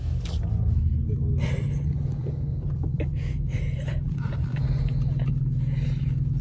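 Car engine idling, a steady low hum heard from inside the cabin, with a few faint clicks and rustles.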